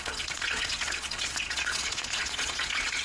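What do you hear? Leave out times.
Beer-battered shrimp deep-frying in hot oil.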